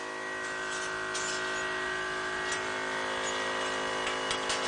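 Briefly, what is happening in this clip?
Lotos LTPDC2000D plasma cutter torch cutting 1/8-inch steel plate: a steady hiss of the arc and air, over a steady machine hum.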